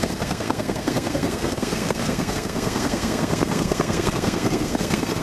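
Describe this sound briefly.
Helicopter rotor and turbine running at a hover, a steady loud chop and whine with rushing downwash, heard from right beneath the aircraft on its rescue hoist.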